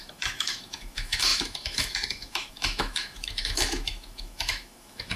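Typing on a computer keyboard: short, irregular runs of keystrokes with brief pauses between them.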